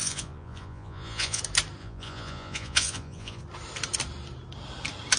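Socket ratchet clicking in about five short runs as the cylinder liner bank's hold-down bolts are snugged down, done up only lightly so the liner gaskets are not yet compressed. A steady low hum runs underneath.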